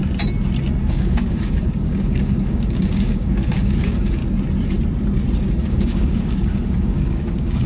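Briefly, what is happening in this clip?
Steady low hum of an Airbus A320 cabin: the aircraft's ventilation and machinery noise.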